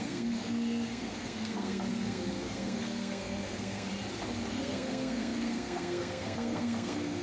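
Chopped onions frying in hot oil in a kadhai, a steady sizzle.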